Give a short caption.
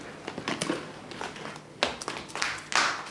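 Scattered soft clicks and brief rustles, unevenly spaced.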